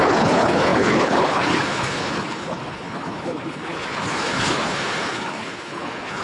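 Ocean swell surging and breaking white against a rock ledge, then washing back. The loudest surge comes at the start and drains away over two or three seconds, and a smaller surge rises again a little after halfway.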